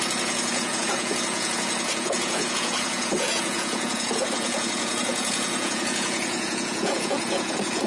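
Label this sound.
tail light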